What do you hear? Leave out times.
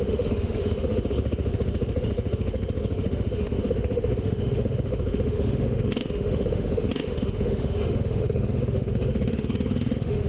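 Dirt bike engine running steadily while being ridden along a trail, picked up close by from the rider's helmet.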